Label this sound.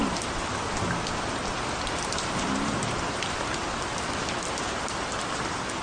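rain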